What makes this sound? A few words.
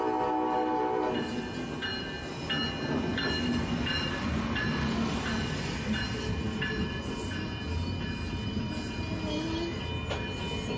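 train horn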